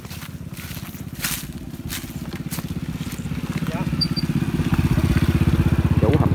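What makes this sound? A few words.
engine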